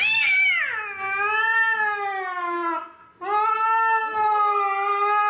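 Cat yowling in two long, drawn-out calls. The first rises sharply, then wavers down. After a short break about three seconds in, the second is held fairly steady.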